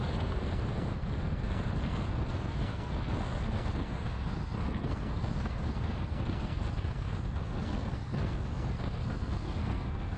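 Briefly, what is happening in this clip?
Steady wind rush buffeting an exposed microphone, over the low rumble of a vehicle and its tyres at highway speed on a bridge deck.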